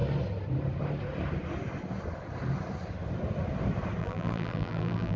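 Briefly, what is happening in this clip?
Scania 144's V8 turbo diesel engine running hard at high revs as the tractor unit spins donuts, its rear tyres spinning on the asphalt.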